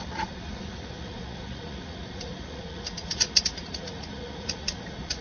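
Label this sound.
birds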